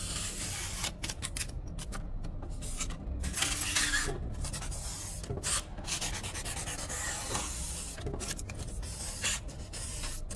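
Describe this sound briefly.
Snap-off utility knife blade cutting and scraping through expanded polystyrene (styrofoam) in many short, irregular strokes.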